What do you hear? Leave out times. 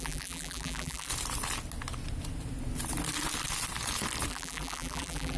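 Plastic packaging crinkling and rustling as it is handled, in two bouts of dense small crackles, with light clicks of metal clutch shoes being turned over in the hands.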